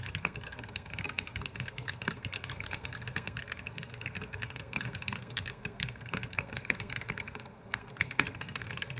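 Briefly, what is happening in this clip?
Fast, continuous typing on a custom mechanical keyboard: lubed, filmed Gateron Ink Black linear switches in a full brass plate, struck through cherry-profile keycaps.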